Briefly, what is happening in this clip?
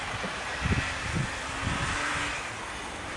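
Snowmobile engine running as the sled rides past, its whine rising and falling in pitch.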